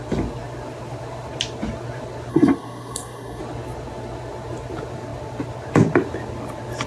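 Scattered clicks and light knocks from hands handling an Eleaf iStick 30W box-mod e-cigarette, a second or more apart, the loudest a double knock a little over five and a half seconds in, over a faint steady low hum.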